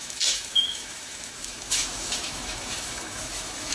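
A sharp click about half a second in, then a smaller click with a brief high tone, a few faint ticks, and a faint steady low hum of kitchen room tone.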